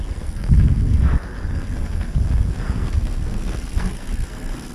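Mountain bike riding fast down a rough trail: wind on the microphone and tyre rumble, with knocks and rattles of the bike over bumps, loudest about a second in.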